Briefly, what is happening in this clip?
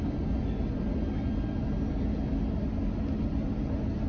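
Steady in-cabin noise of an Airbus A320 airliner descending on approach: rushing airflow and engine noise with a constant low hum.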